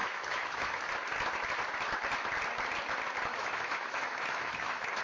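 Large audience applauding, many hands clapping in a dense, steady, loud stream.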